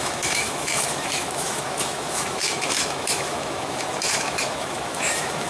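A series of irregular sharp clicks and ticks, a dozen or so, over a steady hiss.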